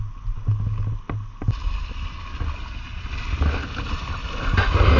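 Off-road 4x4's engine working through deep swampy mud, with churning and sloshing noise that grows louder near the end.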